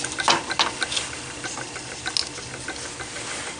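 A few light plastic clicks and taps, several in the first second and one more past the middle, from handling a pH test-strip vial. Underneath runs a faint, even ticking from a magnetic stir bar spinning in a beaker on a stirrer plate.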